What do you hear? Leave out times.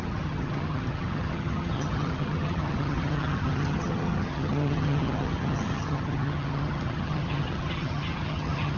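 Steady rumble of road traffic passing over a nearby bridge.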